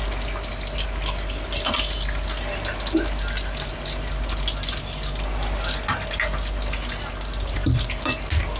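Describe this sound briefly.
A metal fork and serving utensils clinking and scraping against a ceramic plate and a pan while pasta, mussels and shrimp are served out: scattered light clicks.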